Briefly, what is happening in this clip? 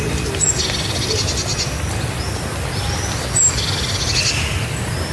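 Outdoor birdsong: several small birds singing and calling in short repeated phrases and trills.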